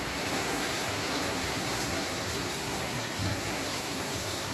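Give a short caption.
Heavy rain pouring steadily onto corrugated roof sheeting overhead, a dense even hiss with a few brief low thumps.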